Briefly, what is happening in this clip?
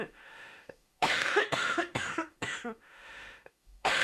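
A woman coughing hard into her arm in three bouts of several coughs each: a cough from a bad sinus infection with post-nasal drip.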